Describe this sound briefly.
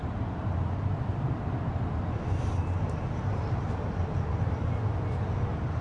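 A steady, fairly loud low engine rumble.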